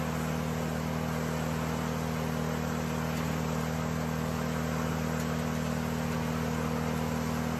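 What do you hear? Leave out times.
Morbark 16-inch wood chipper running at a steady engine speed.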